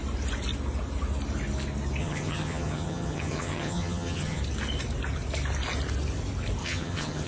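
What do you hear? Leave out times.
Shallow water dripping and trickling, with small splashes as a person wades in rubber boots and dips a hand into the water.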